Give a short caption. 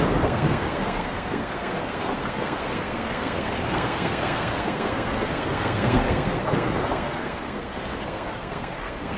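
Ocean waves surging and washing in.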